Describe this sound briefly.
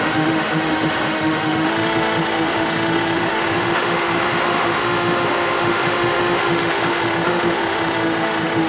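A 2001 Yamaha OX66 225 HP outboard, a two-stroke V6, running steadily out of the water on a flush water supply, its pitch wandering slightly.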